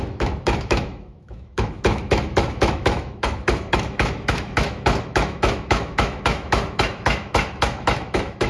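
Mallet striking a steel round bar in rapid, even blows, about four a second, with a short pause about half a second in. The bar is driving a new rope rear main seal down into the groove of a Holden grey motor's rear main bearing cap held in a vise.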